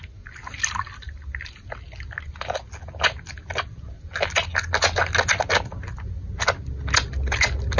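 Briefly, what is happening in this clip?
Bars of Pears soap worked between wet hands in a metal bowl of soapy water, the thick foam squishing and crackling in quick wet pops.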